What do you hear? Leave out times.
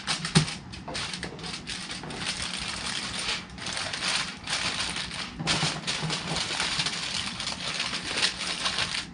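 Aluminum foil being folded and crimped by hand into a closed cooking packet.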